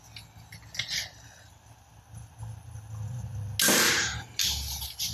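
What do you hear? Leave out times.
Toy gun firing.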